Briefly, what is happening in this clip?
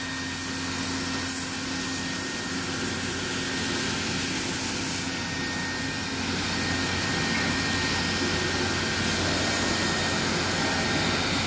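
Five-axis CNC router running through a motion cycle: a steady loud machine whir with a high whine, the whine dropping out and returning as the gantry and tilting spindle head move.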